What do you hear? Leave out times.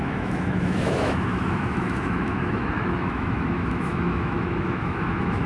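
Steady low drone of a distant engine.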